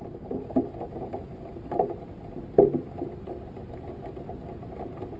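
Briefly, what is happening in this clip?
Audio from the GoFast rocket's onboard camera in flight: a steady low hum with scattered knocks and rattles.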